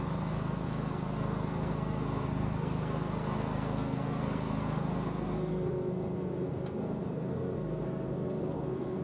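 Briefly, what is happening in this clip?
John Deere L118 riding mower's engine running steadily as the mower is driven.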